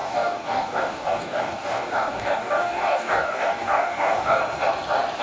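Standard-gauge toy steam locomotive pulling freight cars over tinplate three-rail track: a steady run of rolling wheels and motor with a regular clicking rhythm of about two to three beats a second.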